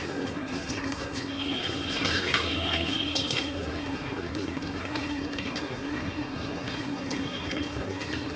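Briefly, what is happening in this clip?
A hand squishing and stirring wet ragi flour dosa batter in a ceramic bowl, with irregular wet squelching and sloshing.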